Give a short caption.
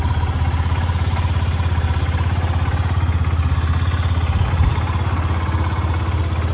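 Honda Gyro Canopy's water-cooled four-stroke single-cylinder engine idling steadily, running evenly: the seller calls the engine in good condition.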